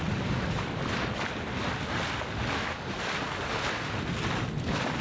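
Wind buffeting the microphone over the rush of water along the hull of a Hanse 455 sailing yacht under way under sail: a steady loud noise that swells in repeated surges.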